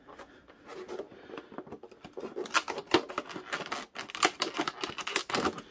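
Kitchen shears cutting through a hard clear plastic clamshell package: irregular crisp snips and cracks of the stiff plastic. Faint at first, then coming thick and sharp from about two seconds in.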